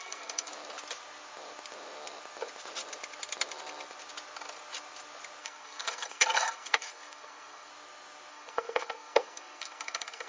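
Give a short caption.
Red oak strips being handled and pushed together on a workbench while they are glued up.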